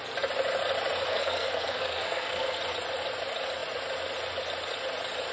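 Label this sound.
disc sander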